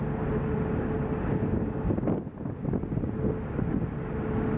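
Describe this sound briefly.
Car ferry's engines running with a steady hum under a constant noisy rumble, with wind buffeting the microphone. The sound dips briefly a few times.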